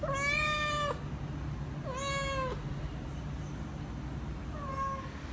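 British Shorthair cat meowing three times, a long call, a shorter one, then a fainter one near the end: a hungry cat begging for food.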